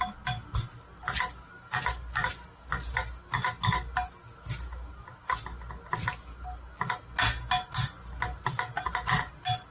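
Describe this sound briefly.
Wooden chopsticks mixing a wet vegetable salad in a glass bowl, clicking and scraping against the glass in quick, irregular taps.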